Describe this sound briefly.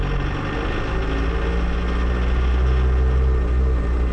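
Mk1 VW Rabbit turbodiesel engine heard from inside the cabin while driving.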